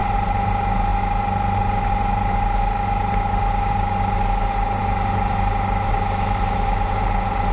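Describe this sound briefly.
Motorcycle engine running steadily at road speed, with a steady rush of wind over the microphone.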